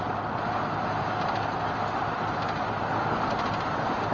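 Steady road and engine noise inside a car driving on the highway, an even drone with a low hum underneath.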